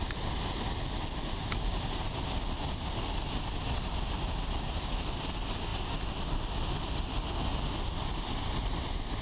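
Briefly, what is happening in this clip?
Wide river waterfall close by: a loud, steady rush of falling water that does not let up.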